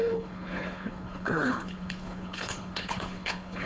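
A handful of light, sharp clicks and taps from a table knife and dishes being handled, over a steady low hum, with a short "uh" from a woman.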